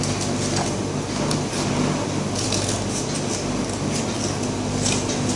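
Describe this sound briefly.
Small hand scissors snipping through craft paper as a circle is cut out, the paper faintly crinkling between cuts, over a steady low hum.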